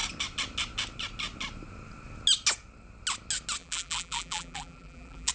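Rapid squeaky kissing noises made through pursed lips to a kitten, several a second, in two quick runs with two louder squeaks between them about two seconds in.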